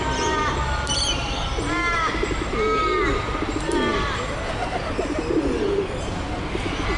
Pitt St, Waterloo NSW, Australia - Crows and pigeons
Crows and pigeons feeding and flocking around the Waterloo Housing Estate, recorded with a Zoom pro mic.
New South Wales, Australia